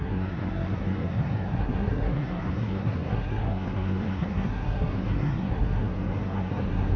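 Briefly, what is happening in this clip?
A diesel engine running steadily close by.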